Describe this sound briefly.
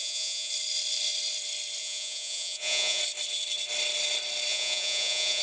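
Band saw running with a steady whine while its blade cuts a small, thin workpiece; the hiss of the cut comes and goes several times as the piece is fed into the blade and backed out.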